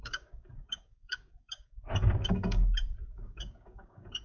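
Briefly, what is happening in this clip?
Common kestrels in a wooden nest box.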